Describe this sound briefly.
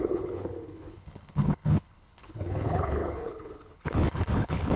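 Single-engine high-wing light aircraft flying low over a dirt airstrip, its propeller engine drone growing steadily louder as it approaches.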